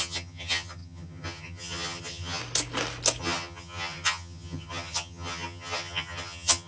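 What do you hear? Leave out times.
A raw jalapeño pepper loaded with Blue Heat Takis chips being bitten and chewed close to the microphone.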